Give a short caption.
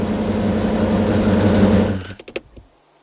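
Propeller plane engine drone growing steadily louder as it approaches.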